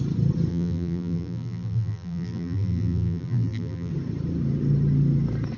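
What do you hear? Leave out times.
A steady low engine rumble that swells and eases slightly.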